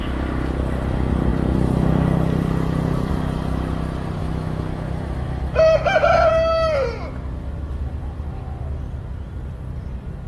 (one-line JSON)
{"title": "天福村, Hsiao Liouciou Island - Crowing and Birds singing", "date": "2014-11-02 08:22:00", "description": "Crowing sound, Birds singing\nZoom H6 +Rode NT4", "latitude": "22.33", "longitude": "120.36", "altitude": "37", "timezone": "Asia/Taipei"}